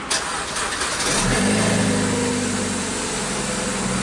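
2006 BMW 316i (E90) four-cylinder petrol engine cold-started after sitting three days. A click and about a second of starter cranking, then the engine catches about one and a half seconds in, flares up and settles into a steady idle through its modified exhaust.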